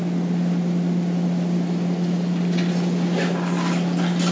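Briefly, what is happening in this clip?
Room tone of a quiet classroom.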